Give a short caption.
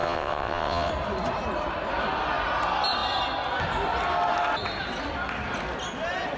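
Men's volleyball rallies in a large gym: the ball is struck with sharp slaps and thuds several times, under steady shouting and cheering from players and spectators, echoing in the hall.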